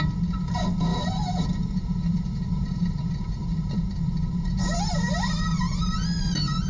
yard window - rain drops, glass bowl, plates and cups